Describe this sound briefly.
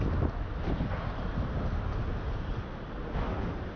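Street traffic: a steady low rumble of vehicles, with wind buffeting the microphone.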